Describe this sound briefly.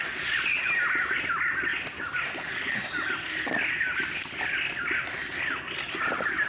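A dense night chorus of rapid trilling animal calls, swelling and fading in loudness, with scattered sharp clicks from a knife cutting through a roasted duck.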